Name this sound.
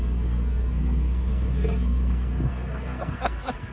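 car engine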